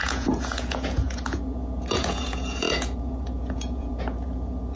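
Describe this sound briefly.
Plastic bread bag crinkling and rustling as a bagel is handled and pulled out, with scattered small clicks.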